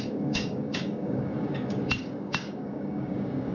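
Blacksmith's hand hammer striking a glowing half-inch steel bar over the anvil horn, rounding a bend: ringing strikes in two runs of about three, a little under half a second apart, with a short pause between. A steady low hum runs beneath.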